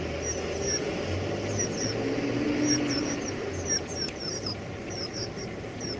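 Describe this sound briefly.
Northern cardinal nestlings begging to be fed.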